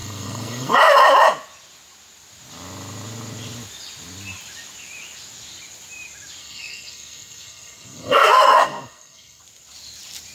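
A dog growling low at a lizard, breaking into a short loud burst of barking about half a second in. It growls again briefly, then barks once more near the two-thirds mark.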